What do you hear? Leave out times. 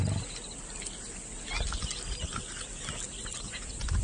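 A lioness growls low in short bursts while feeding on a carcass.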